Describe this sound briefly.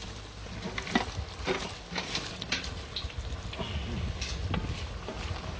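Sliced onions frying in hot oil in a large cast-iron pot, a steady sizzle, while a wooden paddle stirs them.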